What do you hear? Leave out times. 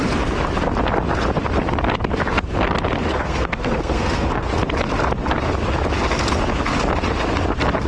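Wind rushing over the camera microphone as a downhill mountain bike descends a dirt and rock trail at speed, with frequent knocks and rattles from the bike and tyres over loose stones and rough ground.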